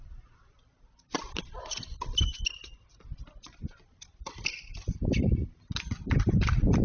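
Sharp knocks at uneven spacing, like tennis ball strikes and bounces on a court, the loudest about two and a half seconds in. In the second half a low rumbling noise builds up and becomes the loudest sound.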